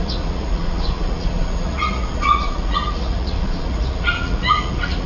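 A dog yipping: a few short, high yelps about two seconds in, and two more near the end, over a steady low hum.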